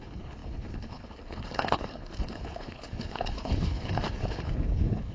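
Canyon Strive enduro mountain bike descending a rocky dirt trail, heard from a chest-mounted camera: tyres rolling over stones and roots with a steady rush of wind on the microphone, and the bike clattering on impacts, loudest about one and a half seconds in.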